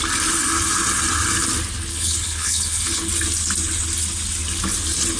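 Kitchen tap running onto lettuce leaves in a stainless steel sink, the water splashing and changing as hands rub the leaves clean under the stream.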